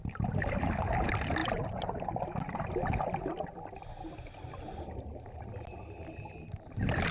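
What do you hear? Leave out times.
Underwater rumble of a diver's breathing.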